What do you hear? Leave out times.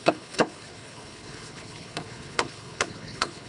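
A hatchet's poll tapping a thin wooden peg into a hole through a notched log joint.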